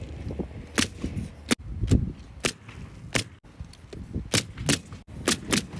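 Pneumatic roofing nailer driving nails through asphalt shingles: about eight sharp shots at uneven spacing, some in quick pairs.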